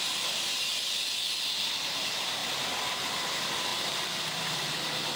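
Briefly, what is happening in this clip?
Fire engine running loud and steady.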